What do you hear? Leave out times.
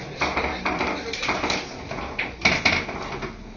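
Several people talking at once, mixed with irregular clinking and clacking of hard objects.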